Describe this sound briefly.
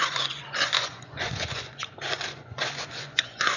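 Lumps of charcoal being bitten and chewed close to the microphone.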